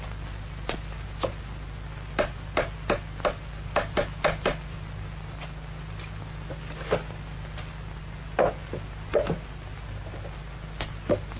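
A nail being hammered into a wall: two quick runs of four taps, then a few single, heavier blows.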